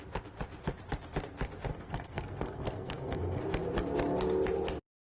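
A hand fan waved quickly in front of the face, flapping in a steady rhythm of about four strokes a second; the sound cuts off suddenly near the end.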